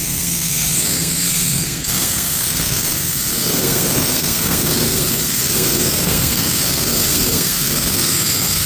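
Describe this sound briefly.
Compressed-air gravity-feed spray gun hissing steadily while spraying primer onto a car panel.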